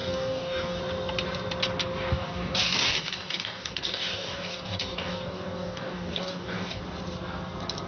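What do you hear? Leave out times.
Soft-cloth strips of an automatic car wash slapping and rubbing across the car's hood and windshield, heard from inside the car: rapid, irregular slaps over a steady machinery hum.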